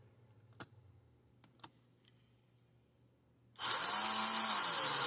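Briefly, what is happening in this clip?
Tyco 440x2 HO slot car's small electric motor and gears running at high speed, a loud high whine with hiss, its pitch sagging and picking up again several times as the speed changes.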